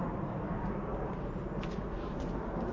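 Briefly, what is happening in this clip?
Steady outdoor background rumble, with a few faint clicks scattered through it.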